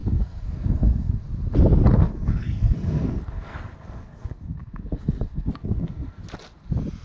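Wind buffeting the microphone: an uneven low rumble that swells loudest about one and a half seconds in. Scattered light knocks and rustles run under it.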